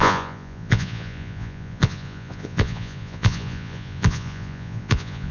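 A basketball being bounced slowly, about eight single bounces at uneven intervals of roughly a second, each a sharp slap with a low thud.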